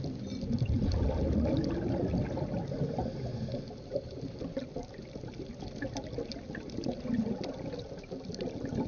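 Scuba diver's exhaled bubbles gurgling out of the regulator underwater, heard as a bubbling rumble that swells at the start and again about seven and a half seconds in.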